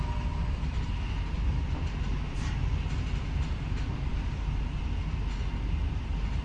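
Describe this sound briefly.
SNCF Z 20500 double-deck electric multiple unit running along the line: a steady rumble of wheels on track, with a few faint clicks.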